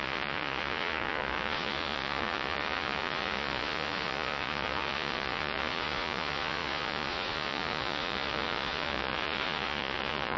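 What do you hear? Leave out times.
Loud airflow noise rushing over the microphone of a camera riding on an RC P-47D in flight, with the faint steady tone of its brushless electric motor and four-blade propeller underneath.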